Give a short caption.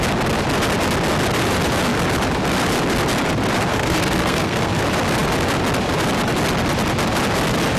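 Express train running at speed, heard from a window with wind rushing over the microphone.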